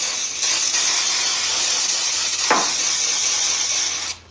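Aerosol can of brake cleaner spraying in a steady hiss over an engine bay, cutting off suddenly near the end.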